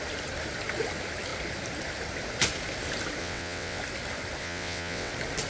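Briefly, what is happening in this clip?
Stream water running steadily, with a few sharp clicks scattered through.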